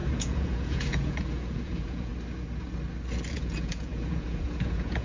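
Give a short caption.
Wick trimmer clipping candle wicks: scattered sharp metallic clicks and clinks, three of them louder, over a low steady hum.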